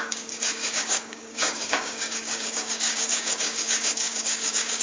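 Hand wire brush scrubbing back and forth over a freshly stick-welded steel tab to clean the slag off the weld. It starts with a few separate scratchy strokes, then quickens to a rapid scrubbing of about six strokes a second.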